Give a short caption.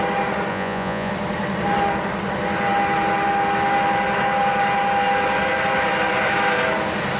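Freight train horn sounding a long chord.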